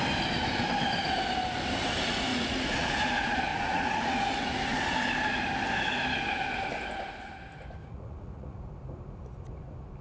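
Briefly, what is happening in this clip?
Electric trains passing close by.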